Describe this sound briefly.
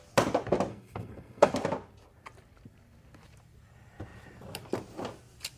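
Scattered metal clicks and knocks of a screwdriver prying at the servo cover of an automatic transmission case and of small parts being handled on a steel bench.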